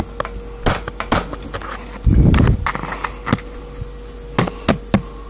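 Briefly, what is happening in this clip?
Handling noise from a camera held and moved right up against something.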